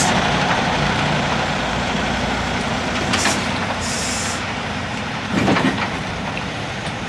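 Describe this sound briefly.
Kenworth semi-truck's diesel engine running steadily as the tractor pulls out of the shop bay, after a roadside lighting fault was traced to a fuse.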